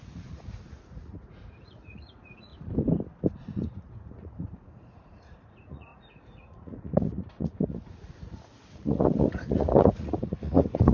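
Small birds chirping faintly, two short runs of calls a few seconds apart. Several low rumbling bursts of noise on the microphone, loudest near the end.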